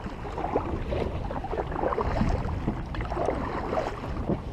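A sit-on-top kayak being paddled: paddle blades dipping and splashing in the water with a steady wash of water along the hull. A few sharper splashes stand out near the end.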